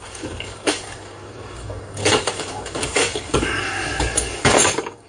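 Pliers and small metal parts clicking and clinking against a Stihl 031AV chainsaw's housing while the ignition switch is worked loose. A few separate clicks are followed by a louder clatter near the end, which then cuts off suddenly.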